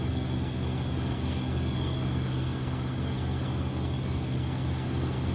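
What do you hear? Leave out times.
A crab workboat's engine running steadily while underway: a low, even throb with a fine regular pulse.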